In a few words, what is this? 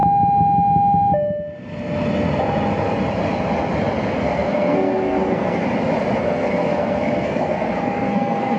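level crossing alarm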